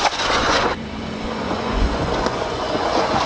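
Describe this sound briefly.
Car tyre rolling over snow and crushing small toys.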